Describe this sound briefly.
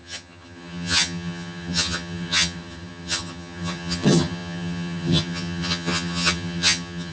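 Sharp plastic-and-metal clicks and clacks from working a gas blowback airsoft Glock 19X with an Action Army magazine, roughly a dozen at irregular intervals.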